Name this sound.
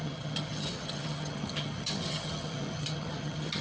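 bread knife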